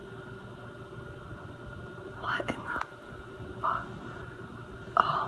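A person whispering a few short words, about halfway through and again near the end, over a faint steady hum.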